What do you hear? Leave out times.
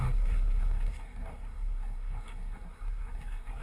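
1986 Toyota pickup with a 22R four-cylinder engine driving slowly over a rocky dirt trail, heard from beside the front wheel as a steady low rumble. Several sharp knocks and clunks come from the wheels and suspension striking rocks.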